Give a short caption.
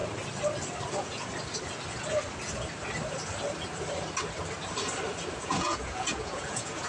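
Hamsters moving about a wire cage on wood-shaving bedding: faint scattered rustles and small clicks, with one sharper click.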